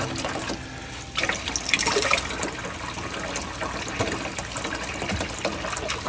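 A thin, low-pressure stream of water running from a faucet into a stainless steel sink, while gloved hands squeeze and swish tie-dyed fabric in the rinse water, splashing more from about one and a half seconds in. The fabric is being rinsed of excess dye.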